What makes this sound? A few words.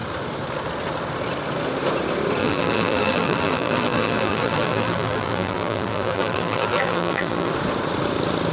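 vehicle horn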